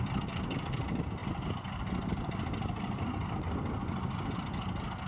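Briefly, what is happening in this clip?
ChME3 diesel shunting locomotive's six-cylinder diesel engine running steadily under load as it hauls a freight train: a low, even engine drone.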